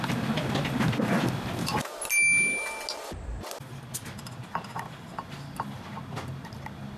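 A silicone spatula stirring and scraping in a glass measuring cup, then a single bright ringing clink about two seconds in as a stainless mesh strainer is set down on the glass rim, the ring dying away over most of a second. Faint scattered ticks follow.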